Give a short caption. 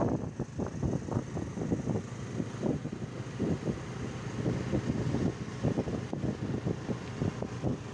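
Small motorcycle engine running at a steady cruising speed, with irregular low rumbling buffets of wind and road on the microphone.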